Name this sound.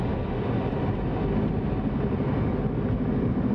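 car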